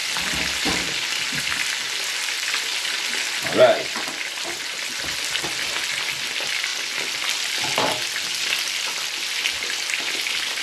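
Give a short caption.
Whole fish frying in hot oil in a pan: a steady sizzle with fine crackling.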